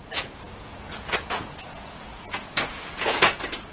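A string of knocks, clicks and scrapes as a person moves about and sits back down on a wooden garden chair on stone paving. The loudest is a short scrape about three and a half seconds in.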